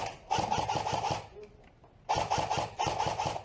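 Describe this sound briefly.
Airsoft electric rifle firing about six short full-auto bursts, each a rapid run of shots over the whine of the gearbox motor.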